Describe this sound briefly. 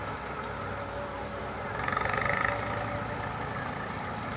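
Diesel engines running steadily as a Caterpillar excavator loads sand into a dump truck, with trucks and tractors idling.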